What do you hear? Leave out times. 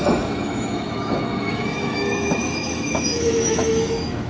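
Japanese level-crossing warning bell ringing in a steady repeating ding while a JR East 205 series commuter train passes, its wheels clacking over the rail joints.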